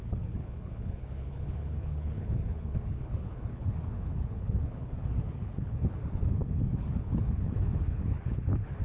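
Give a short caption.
Moving car.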